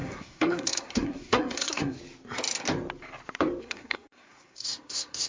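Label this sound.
ratchet wrench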